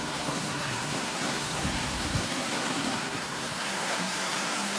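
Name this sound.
stream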